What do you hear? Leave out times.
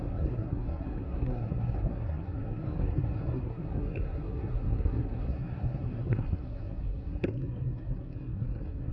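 Steady traffic and riding noise recorded from a bicycle on a city street: a loud, wavering low rumble with a few brief sharp clicks scattered through.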